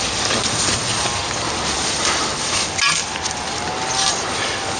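A metal stepladder being climbed: light scuffs and one sharp clack about two and a half seconds in, over a steady hiss.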